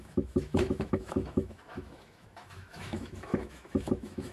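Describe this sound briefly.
Kitchen knives slicing raw potatoes and a sweet potato on a wooden cutting board: irregular knocks and clicks as the blades cut through and strike the board, mixed with the clatter of handling toothpicks and small parts.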